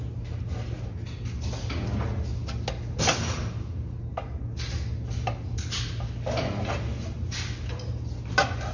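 Pedal-operated spot welding machine humming steadily and low, with two sharp clacks of its copper electrode arms closing, about three seconds in and again near the end.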